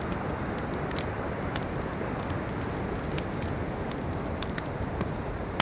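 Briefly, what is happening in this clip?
Small wood campfire crackling with sharp, irregular pops over a steady outdoor hiss.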